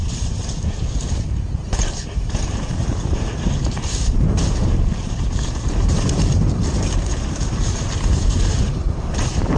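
Nukeproof Scalp downhill mountain bike descending a rough dirt trail at speed: a constant rush of wind and tyre rumble, with frequent knocks and rattles from the bike hitting bumps.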